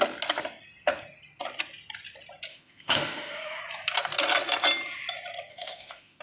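Metal tools and scooter drive parts clinking and knocking irregularly, with short ringing after the hits, during work on an electric scooter's chain and sprocket. The loudest is a sharp metallic clank a little under three seconds in.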